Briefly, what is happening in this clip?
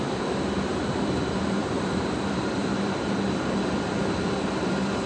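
W7 series Shinkansen train standing at the platform with its doors closed.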